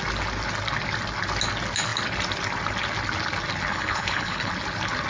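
Chicken curry simmering in an iron kadai: a steady bubbling sizzle, with a few sharp pops a little over a second in.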